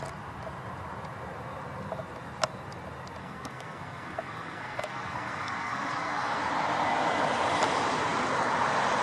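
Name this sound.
jet airliner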